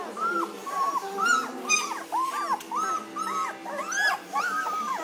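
Several two-week-old German Shepherd puppies whimpering and squeaking together, a run of short high cries that rise and fall, a few a second and overlapping.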